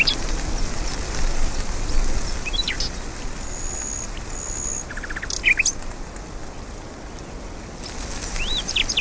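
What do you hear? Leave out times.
Several small birds chirping and calling: scattered short chirps, trills and whistled notes, ending in a run of quick repeated notes, over a steady outdoor background noise.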